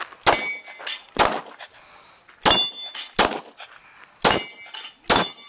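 Glock 9mm pistol fired seven times in quick succession, about one shot a second, most shots followed by the ring of a struck steel plate.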